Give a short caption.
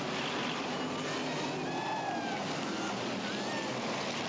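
Several stock car engines running hard at once as the cars race round the track, a steady loud mix of engine noise with some pitches rising and falling as cars pass.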